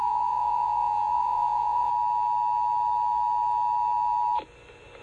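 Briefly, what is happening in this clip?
Emergency Alert System attention signal.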